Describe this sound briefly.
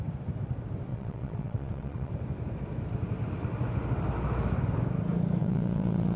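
Motorcycle engine running under the rider with road and wind noise.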